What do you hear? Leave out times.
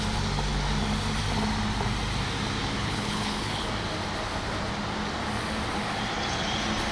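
City street traffic: motor vehicles passing, with a steady low engine hum underneath.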